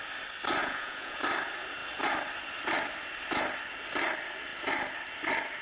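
DCC sound decoder in an O-scale model 141R steam locomotive playing steam exhaust chuffs as the loco moves, about one and a half a second and quickening slightly.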